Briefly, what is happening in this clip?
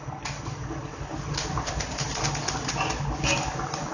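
Metal spoon clicking and tapping against the wok as the chicken gulai is stirred and seasoned.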